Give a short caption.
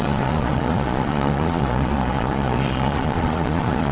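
A vehicle driving on a road in a storm, heard from inside the cabin.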